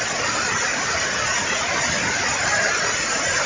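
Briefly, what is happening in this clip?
Steady rushing of fast-flowing river water from a rain-swollen river at a waterfall, an even hiss that does not change.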